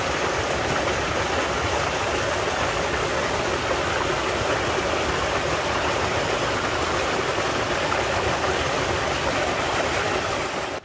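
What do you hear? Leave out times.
Creek water running over small cascades.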